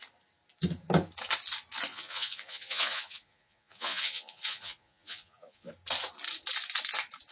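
Zenith football card pack wrapper being torn open by hand and crinkling, in several bursts of crackling with short pauses between.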